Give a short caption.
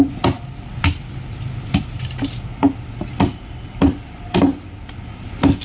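Steel meat cleaver chopping mutton on a wooden log chopping block.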